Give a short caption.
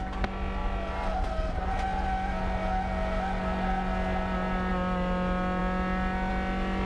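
Suzuki Swift Sport's stock 1.6-litre M16A four-cylinder engine running hard at high revs.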